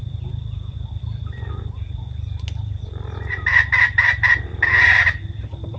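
Junglefowl (wild chicken) calling about three and a half seconds in: four quick short notes, then one longer note, over a faint steady high whine.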